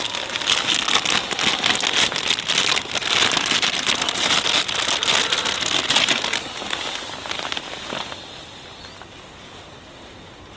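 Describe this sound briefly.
Plastic food packaging crinkling as it is handled and unwrapped.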